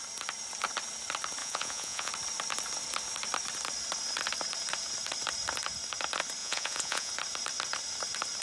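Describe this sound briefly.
Bubble wrap being shredded in a chain-driven twin-shaft shredder, its bubbles popping in a rapid, continuous crackle as the cutter discs chew through the strip, over a steady high whine from the machine.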